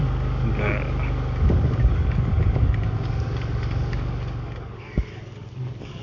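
A motor vehicle's engine running with a steady low hum that dies away about four to five seconds in. A single sharp click follows shortly after.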